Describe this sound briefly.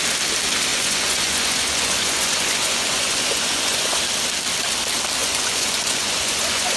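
Hail and rain falling hard, a dense, steady hiss of pellets and drops hitting the ground and nearby surfaces.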